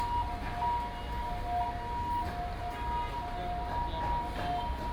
龜山黃昏市場, Taoyuan City - Evening market
Evening market, Traffic sound, ambulance
Taoyuan City, Taiwan